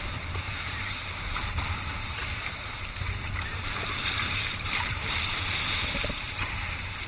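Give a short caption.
Water slapping and splashing against a paddled kayak heading into a headwind through light chop, with a low, steady wind rumble on the microphone and a faint knock now and then.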